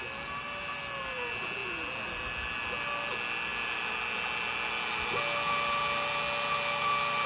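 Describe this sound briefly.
Hobby CNC router carving a shallow pattern in a wooden board at a slow feed: the router motor runs with a steady high whine. Over it the machine's stepper motors sing in tones that rise and fall as the gantry moves.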